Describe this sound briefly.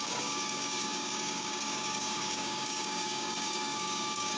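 3D printer's stepper motors running steadily as the printer prints, with a steady whine over a faint mechanical hum.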